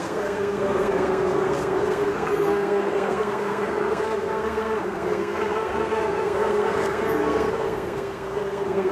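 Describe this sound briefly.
Swarm of bees buzzing: many wingbeat hums overlap into a steady, wavering drone.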